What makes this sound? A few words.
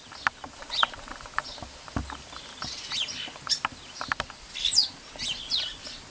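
birds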